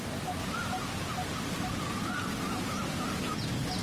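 Birds calling outdoors. One repeats a short single note about twice a second, another sings a wavering phrase through the middle, and a few quick rising chirps come near the end, all over low background noise.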